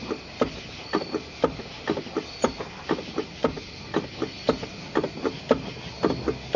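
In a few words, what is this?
clutch pedal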